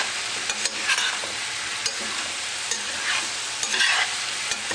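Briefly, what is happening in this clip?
Eggplant and potato cubes sizzling steadily in hot oil in a stainless steel pan.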